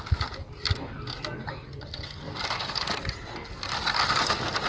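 Toy 6x6 truck's small electric motor and gear train whirring in uneven bursts as it drives over sandy gravel, with a few sharp clicks in the first second.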